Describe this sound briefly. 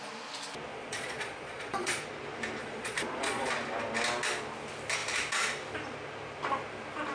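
Scattered light clicks and taps from hands handling a Godox BD-04 barn door, honeycomb grid and colour filters on a light's standard reflector.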